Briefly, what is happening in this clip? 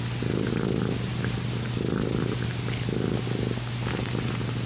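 Flame point Siamese cat purring softly as it sucks its tail to soothe itself to sleep.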